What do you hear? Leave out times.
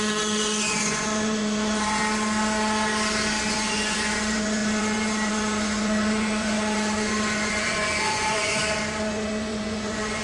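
Stone CNC router's spindle motors running with a steady pitched whine as the machine carves stone.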